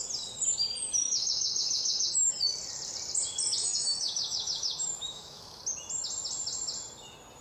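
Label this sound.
wildlife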